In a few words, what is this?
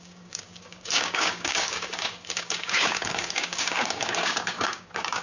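spice shaker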